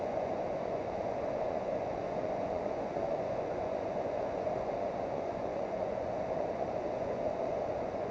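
Steady rushing of river water spilling over a low dam and churning in the whitewater below it, an even, unbroken noise.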